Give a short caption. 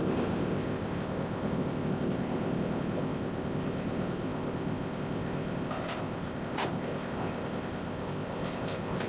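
Restaurant kitchen clatter: a few sharp clinks of dishes and utensils over a steady background hum.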